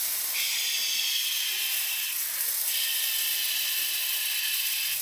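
Dry groats pouring from a tipping toy trailer and pattering through a metal grate into a container: a steady, hissing rush of small grains.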